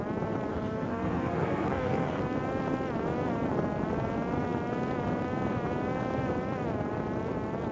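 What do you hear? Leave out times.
Parrot Disco fixed-wing drone's electric motor and pusher propeller buzzing in flight, heard from on board with wind rushing past. The whine wavers up and down in pitch as the throttle and airspeed change.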